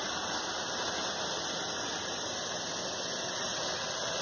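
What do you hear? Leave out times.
Old dump truck's carbureted gasoline engine idling steadily with the hood open. The owner hears a squeak from a leak in the exhaust and knows of a vacuum leak at the back of the engine.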